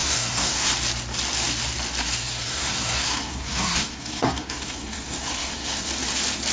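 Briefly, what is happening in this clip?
Plastic carrier bag and wrapping rustling and crinkling as a fried-chicken delivery box is pulled out and unwrapped.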